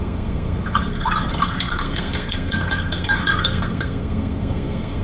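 Paintbrush being rinsed in a glass jar of water, clinking against the glass again and again in quick succession. The clinks start about a second in and stop about three seconds later.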